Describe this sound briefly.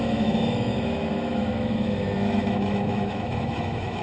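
Robot's drive motor running steadily with a whine, heard close up from the camera riding on the robot as it rolls over pavement.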